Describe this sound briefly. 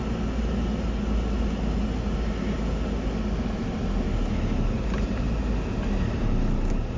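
Steady low rumble of a car being driven, its engine and road noise heard from inside the cabin.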